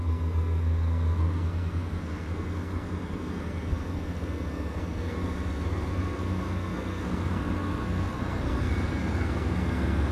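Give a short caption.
Class 158 diesel multiple unit pulling away, its underfloor diesel engines running under power with a steady low rumble.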